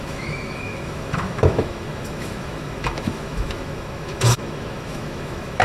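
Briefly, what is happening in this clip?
Kitchenware knocking and clinking.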